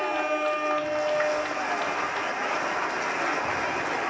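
Crowd noise from a seated audience: a steady, dense clatter like scattered applause, with a held pitched note fading out about one and a half seconds in.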